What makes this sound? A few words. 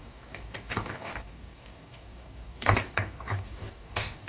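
electric motor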